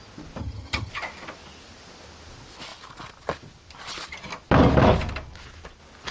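A wooden front door shuts with a loud thud about four and a half seconds in. Before it come a few light scuffs and taps of rubber clogs being stepped into on a concrete porch, and a few small taps follow.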